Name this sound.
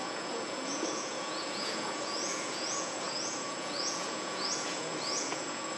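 insects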